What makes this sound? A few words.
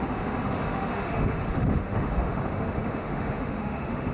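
engine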